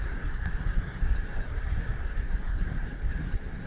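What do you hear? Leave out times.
A vehicle on the move: a steady engine drone with road noise and heavy wind rumble on the microphone.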